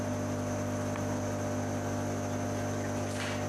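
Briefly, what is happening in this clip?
Steady electrical mains hum with a stack of overtones, unchanging throughout.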